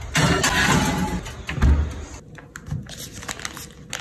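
A glass baking dish clanks twice against a metal oven rack and scrapes as it slides in, followed by a dull thud. Later come scattered light taps and rustles of parchment paper.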